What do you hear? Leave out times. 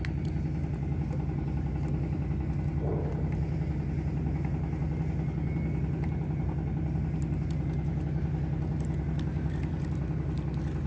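An engine running steadily at idle, a constant low drone.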